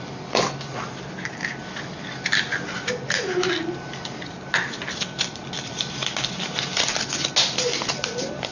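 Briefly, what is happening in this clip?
Foil wrapper of a Kinder Surprise chocolate egg crinkling and tearing as it is unwrapped by hand, in irregular bursts of crackle.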